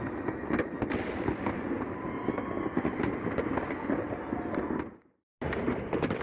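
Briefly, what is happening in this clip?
Many fireworks and firecrackers going off at once in the distance.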